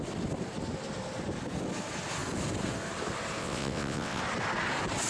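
Strong wind buffeting the microphone: a steady rushing noise that swells about four and a half seconds in.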